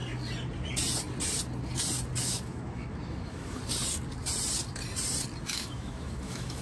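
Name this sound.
spray paint can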